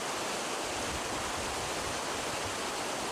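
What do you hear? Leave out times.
Water pouring over a waterfall and rushing through a rocky creek cascade.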